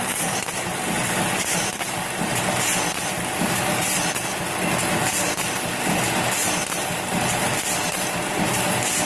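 Cable tie machine running: its vibratory bowl feeder rattles and buzzes steadily as it feeds nylon cable ties. Sharp clicks come now and then from the handheld tying gun as it wraps and cuts ties around a wire bundle.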